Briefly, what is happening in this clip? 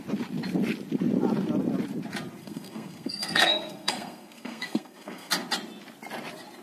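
Indistinct men's voices talking.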